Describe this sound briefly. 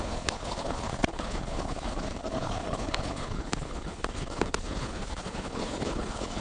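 Motorcycle riding at about 70 km/h: heavy wind rush over the helmet microphone with the engine running and tyre noise underneath, and a few short sharp pops scattered through.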